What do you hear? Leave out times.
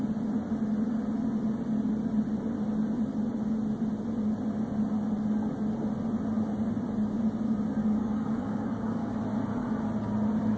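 Steady drone of vehicle engine and road noise picked up by a police car's dashcam while following slowly behind traffic, with a constant hum underneath.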